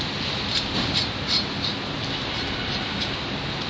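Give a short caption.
Light ticks and scrapes of a hex screwdriver and small metal screws being worked into a model's frame plates, over a steady background hiss.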